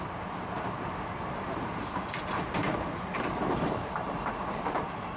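Keio 1000 series electric train running, heard from inside the car: a steady running noise, with a run of sharp clacks from the wheels on the track from about halfway through.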